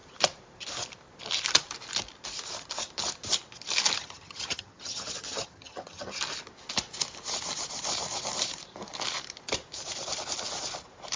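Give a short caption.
A folded strip of paint-loaded paper scraped, dabbed and rubbed over an acrylic-painted canvas pad.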